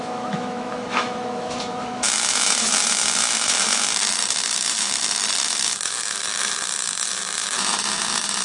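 Wire-feed welder arc crackling steadily as a bead is laid on steel plate. It starts suddenly a little over one and a half seconds in, after a low hum.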